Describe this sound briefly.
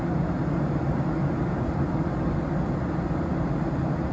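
Steady cabin drone of a Boeing 737-700 in flight, the low rumble of its CFM56-7B engines and rushing airflow, heard from a window seat beside the wing.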